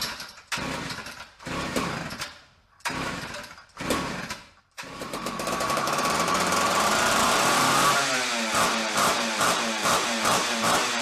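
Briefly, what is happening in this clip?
Homelite Super XL Automatic two-stroke chainsaw being pull-started over and over.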